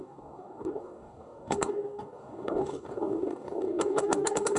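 Paintball marker shots: a pair about two seconds in, then a rapid string of about eight shots near the end, roughly ten a second.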